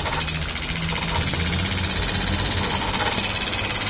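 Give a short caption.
Gakken electromagnet engine model, a small Froment-type electric motor, running with rapid, even clicking as its flywheel turns, here switched to run in reverse.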